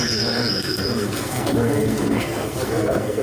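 Muffled background chatter of people talking, heard through clothing pressed over the microphone, with a faint steady high tone for about a second near the start.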